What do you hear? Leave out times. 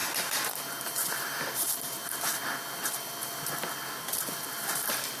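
Footsteps on a forest floor of dry leaves and twigs, walking at an uneven pace.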